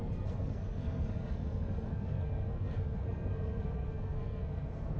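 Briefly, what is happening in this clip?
Alstom Citadis low-floor tram running at speed between stops: a steady low rumble of wheels on rail with a faint, steady whine over it.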